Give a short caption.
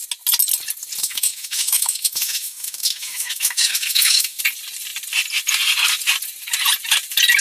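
Metal clips and hardware of home workout gear clinking and jangling as it is handled.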